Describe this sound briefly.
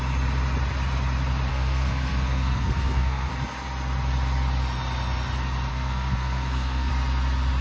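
The Cummins ISM 400 turbo-diesel engine of a Western Star crane truck runs steadily with a low drone, driving the hydraulic crane while its boom swings and lowers.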